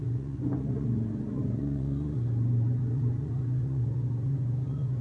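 Steady low rumble of a running machine, with a constant hum.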